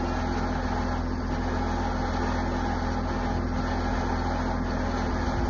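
Caterpillar IT28G loader's diesel engine idling steadily, with a brief high beep at the very start and a rougher low rumble near the end.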